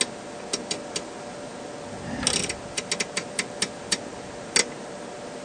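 A rotary range switch on a Tektronix 577 curve tracer being turned, its detents clicking about a dozen times at an uneven pace. There is a brief rustle of handling about two and a half seconds in.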